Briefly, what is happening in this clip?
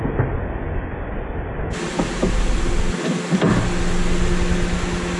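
Scattered knocks and rattles of tools and parts being handled.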